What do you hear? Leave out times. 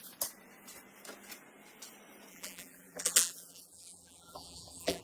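Tableware and food being handled at a dining table: scattered light clicks and knocks of utensils and bowls, with a couple of sharper taps.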